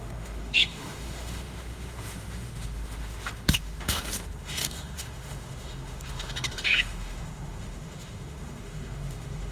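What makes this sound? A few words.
budgerigar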